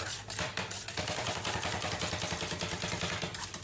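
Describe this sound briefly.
Spatulas chopping and scraping rapidly against a stainless-steel cold plate, a fast continuous clatter of strikes over a steady low hum. This is rolled (stir-fried) ice cream being made: chocolate is chopped into the cream base as it freezes on the plate.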